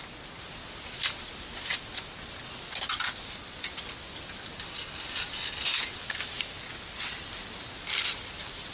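Sewer inspection camera's push cable being fed off its reel into the cleanout: scattered short scrapes and clicks, with the loudest about three and six seconds in and a longer rasp near the end.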